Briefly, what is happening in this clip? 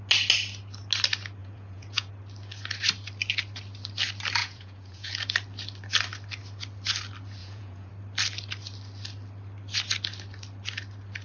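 Clear plastic bone-shaped clay mold being handled and pried open, giving scattered sharp clicks and crackles as modelling clay is peeled out of it.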